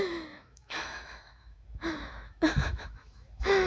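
A child's breathy sighs and gasps, about five short bursts roughly a second apart.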